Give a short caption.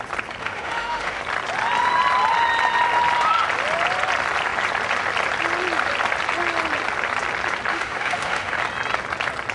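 Audience applauding at the curtain call, with scattered shouts and cheers over the clapping.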